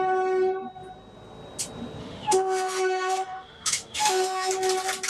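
Indian Railways locomotive horn sounding three times as the express pulls out of the station: a long blast that ends about a second in, then two shorter blasts of about a second each. Sharp clacks of the wheels over rail joints and points come between the blasts and grow more frequent near the end.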